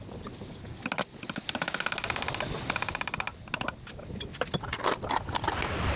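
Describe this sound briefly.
Light hammer taps, metal clicks and knocks on a Suzuki engine's cylinder head and its valve gear during reassembly.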